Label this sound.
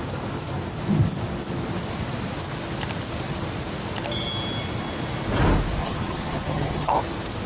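insects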